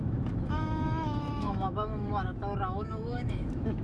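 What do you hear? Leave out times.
Steady low rumble of a car heard from inside its cabin.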